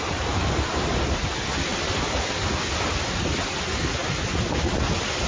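Hurricane-force wind and driving rain: a steady, dense rushing noise at an even level with no let-up.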